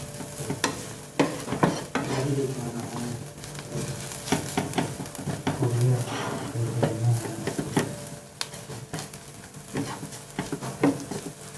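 Wooden spatula stirring and scraping sliced onions and ground spices in a non-stick frying pan, with irregular taps of the spatula on the pan over a light sizzle of frying oil. The masala is being fried with the onions.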